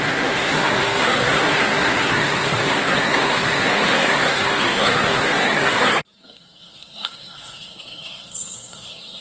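Muddy floodwater rushing through a plantation, a steady loud noise of water that cuts off suddenly about five and a half seconds in, leaving only faint background sound.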